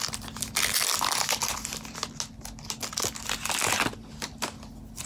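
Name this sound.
booster pack wrapper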